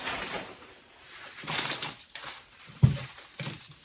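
Soft plastic rustling and light handling noises as an empty plastic bag is thrown away and small supplies are set out on a table, with one sharp knock about three seconds in.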